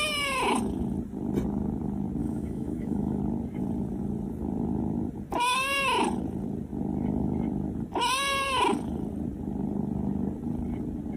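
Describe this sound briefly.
Tabby kitten purring steadily while being stroked.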